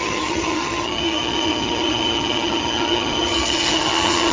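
Food-processor motor driving an abrasive grinding disc, running steadily while a steel blade is ground on it, with a hiss of steel on abrasive. The hiss thins about a second in and returns a couple of seconds later.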